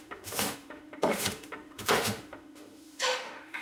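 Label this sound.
frying food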